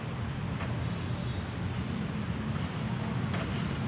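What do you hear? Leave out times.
Steady low rumble of road traffic.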